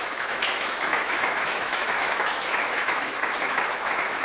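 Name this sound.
audience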